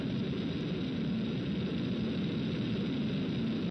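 A steady rumbling noise with no clear pitch, which cuts off abruptly just before the end.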